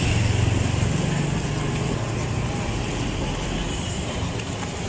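Street traffic: a motor vehicle's low engine rumble that fades over the first two seconds, leaving a steady background traffic hum.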